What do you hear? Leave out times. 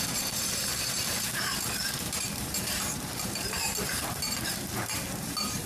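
Food sizzling on a hot teppanyaki griddle, with metal spatulas tapping and scraping against the steel plate in frequent sharp clicks.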